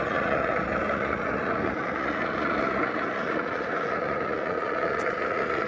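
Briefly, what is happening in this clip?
Radio-controlled scale model trucks driving over gravel, their motors and gearboxes giving a continuous, steady drone.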